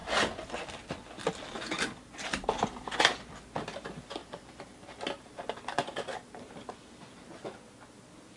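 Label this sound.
card pack wrapper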